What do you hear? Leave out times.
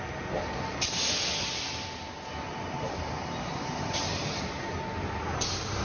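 Silage packaging machine running with a steady mechanical rumble and a faint whine, broken by three bursts of air hiss.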